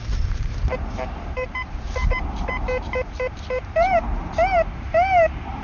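Metal detector audio: short beeps at about four a second from about a second in. From about four seconds these give way to four tones that each rise and fall in pitch, the detector's response to a buried target as the coil passes over it.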